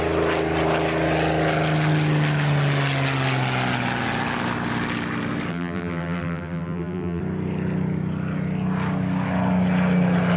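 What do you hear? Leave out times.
Supermarine Spitfire Mk XVI's Packard Merlin V12 engine and propeller in flight, making several passes; each time the engine note slides down in pitch as the aircraft goes by.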